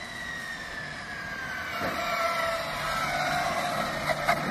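Electric RC car with a large sensored brushless motor on 8S, its high motor-and-gear whine sliding down in pitch and getting louder as it drives across the lot. A few sharp clacks come near the end.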